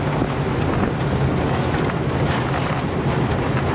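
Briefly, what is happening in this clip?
Engine of a 1949 American LaFrance fire truck running steadily under way, heard from the cab, with a low engine hum mixed with wind and road noise.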